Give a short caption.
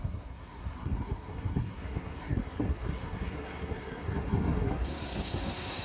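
Double-deck electric commuter train passing close by, its wheels rumbling and clattering over the track with a faint steady whine.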